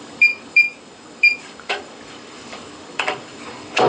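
Retekess TD172 pager base's keypad giving three short high beeps as keys are pressed to enter pairing, followed by plastic clicks and a knock as a pager is pushed into its charging slot to pair it.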